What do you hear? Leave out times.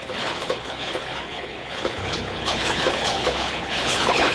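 The interior of a bus rattling and clattering over a low rumble as an earthquake shakes it.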